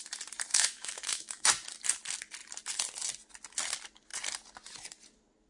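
Foil wrapper of a Pokémon Cosmic Eclipse booster pack being torn open and crinkled by hand: a dense run of crackling rips, loudest about one and a half seconds in, dying away after about five seconds.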